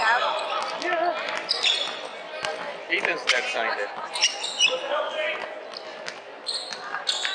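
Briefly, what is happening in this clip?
A basketball dribbled on a hardwood court, with repeated bounces, under the voices of players and spectators calling out. All of it echoes in a large indoor sports hall.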